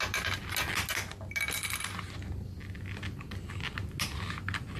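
Hard plastic L.O.L. Surprise ball clicking and tapping under fingers and fingernails as its sticker layer is picked open: a quick run of sharp clicks in the first two seconds, then scattered single clicks.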